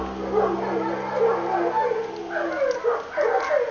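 A dog whining and howling in long, wavering, pitch-bending cries, over a held low chord that fades out about two-thirds of the way through.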